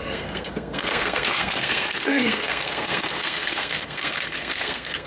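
Costume jewelry clinking and jingling while hands rummage through a clear plastic zip-top bag of beaded necklaces, with the plastic crinkling. It starts about half a second in as a dense run of small metallic clicks and rustles, and dies down near the end.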